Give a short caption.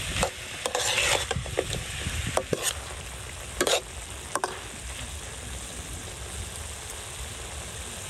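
Pork belly and green chillies stir-frying in a metal wok: steady sizzling.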